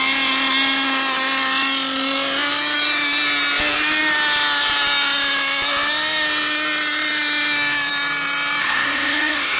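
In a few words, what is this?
RC boat engine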